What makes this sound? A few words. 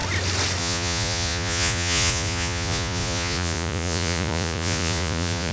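plastic gloves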